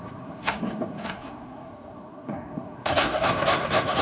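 A few light knocks, then about three seconds in a parsnip starts being grated on a hand grater over a metal bowl: a rhythmic rasping of about four strokes a second.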